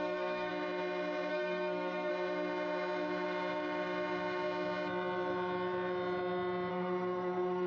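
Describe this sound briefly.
Several ships' horns sounding long blasts together in a chord.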